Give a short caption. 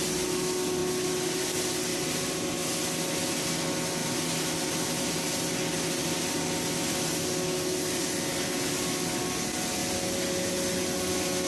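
Northwood CNC stone router at work, its water-cooled spindle tool grinding a granite or quartz piece. A steady hiss of coolant spray and grinding over the machine's hum, with several held tones that fade in and out.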